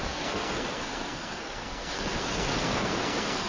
Avinguda del Pantà, Sueca, Valencia, España - Mi Perelló
Grabación en la zona de la entrada al puerto en El Perelló en una zona rocosa cerca de unos faros mientras comenzaba a atardecer.
Comunitat Valenciana, España, 17 August 2020